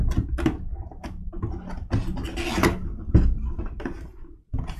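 Cardboard box of a Tristar mini-helmet being handled and opened by hand: an irregular string of short scrapes, taps and rubs of cardboard.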